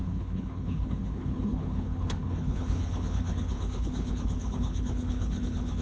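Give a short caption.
Helicopter cabin noise: a steady engine and rotor drone with a constant low hum.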